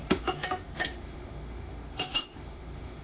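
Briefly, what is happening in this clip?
A metal spoon clinking against a bowl and serving dish as sliced strawberries are spooned over cake.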